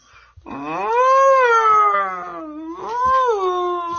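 A dog making long, drawn-out howling moans: one long call that rises then falls about a second in, then a shorter one near the end.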